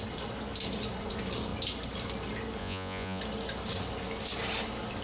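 Hot water running from a kitchen tap into a stainless steel sink as a makeup brush is rinsed under the stream by hand. Two brief louder sounds come near four seconds in.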